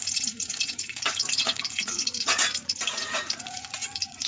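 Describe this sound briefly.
Bay leaves and dried red chillies frying in hot oil in a steel wok.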